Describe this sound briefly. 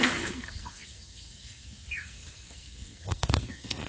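A hooked catfish thrashing and splashing at the surface of a pond as it is reeled in toward the bank. The splashing comes in irregular bursts.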